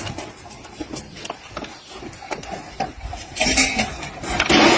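A pack of beagles moving about and feeding at a trough: scattered light clicks and knocks, with two short, louder rushing sounds in the second half.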